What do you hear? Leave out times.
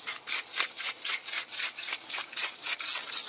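Hand-twisted pepper mill grinding peppercorns.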